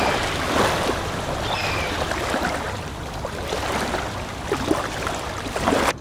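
Rushing water, a steady noisy wash with a few splashy surges, cutting off suddenly near the end.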